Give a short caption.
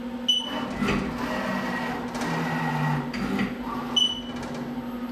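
Haas TM-1 CNC mill probing cycle: a steady machine hum, with the axes whirring through short moves as a Renishaw spindle touch probe feels the aluminium blank. About a dozen short, high beeps, each with a click, mark the probe's touches.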